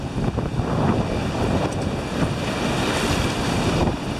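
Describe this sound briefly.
Ocean surf washing and breaking around the wading horses, with wind buffeting the microphone: a steady, loud rush of noise.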